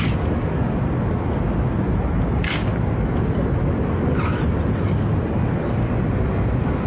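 Steady traffic rumble with four sharp clacks a couple of seconds apart: the Evzone guards' hobnailed tsarouchia shoes striking the stone pavement during their slow ceremonial steps.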